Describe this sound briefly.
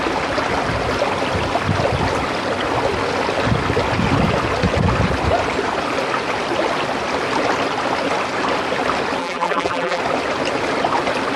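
Small, shallow creek babbling steadily over stones.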